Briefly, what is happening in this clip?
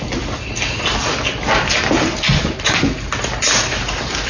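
People eating rice and stew quickly, close to the microphone.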